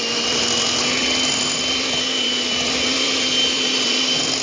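Electric hand mixer running steadily with a constant whine, its beaters creaming softened butter in a bowl.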